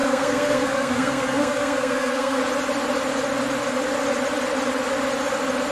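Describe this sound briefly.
A swarm of honeybees buzzing en masse: a steady, even-pitched hum. The swarm is moving into a new nest cavity in a rock crevice.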